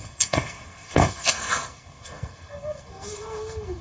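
Treated 2x4 boards knocking together on concrete as one is set down on the other, with one sharp knock about a second in. Near the end comes a faint, drawn-out, wavering call that falls slightly in pitch, like an animal's or a voice.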